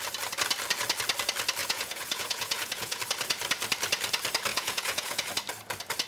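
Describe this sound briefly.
Wire balloon whisk beating eggs in a stainless steel bowl, its wires clicking rapidly and rhythmically against the metal.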